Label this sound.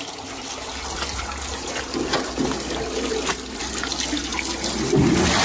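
flowing water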